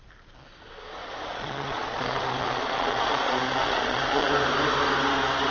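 Tricopter's brushless motors and propellers spinning up about half a second in, then whirring steadily at a constant speed with a hum of several steady tones.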